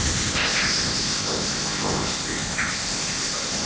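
Steady hiss with a faint low hum underneath.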